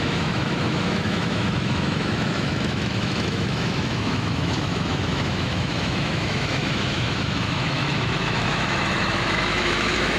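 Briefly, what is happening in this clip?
Dense road traffic heard from a motor scooter crawling through a jam: the scooter's own engine plus motorcycles, trucks and a bus running close by, a steady mix.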